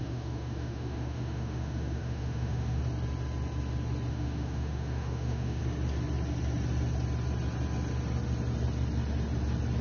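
Hilliard chocolate enrobing line running: a steady low machine hum of its motors and drives, growing slightly louder near the end.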